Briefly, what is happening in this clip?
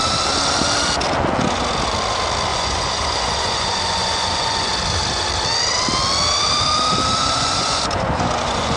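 Nikko Dictator II RC car's electric motor and gears whining, the pitch climbing as it speeds up and dropping sharply when the throttle is let off, several times over, with rushing tyre and road noise, heard from on board the car.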